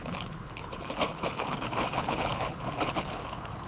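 Clear plastic foil sheet crinkling and crackling as it is peeled off the top bars of a beehive's frames, a dense run of irregular crackles.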